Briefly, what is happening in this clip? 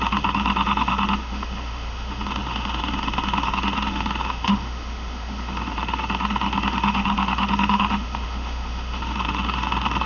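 Male jumping spider's courtship vibrations, picked up from the stem and made audible.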